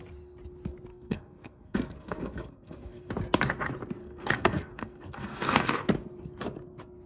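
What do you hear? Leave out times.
Handling noise.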